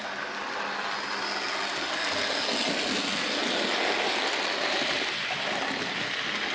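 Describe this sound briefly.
Model trains running on a OO/HO layout.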